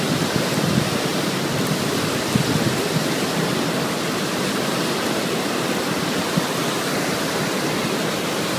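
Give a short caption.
Heavy driving rain pouring steadily during a storm, a dense even hiss.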